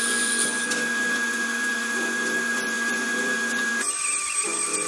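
Ridgid R4512 10-inch table saw running and ripping plywood, a steady motor whine with blade noise. The whine shifts abruptly to a different pitch about four seconds in.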